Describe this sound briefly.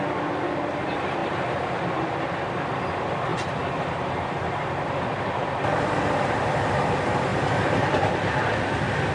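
Passenger train running at speed, heard from its open doorway: a steady rumble of wheels on the rails with rushing air.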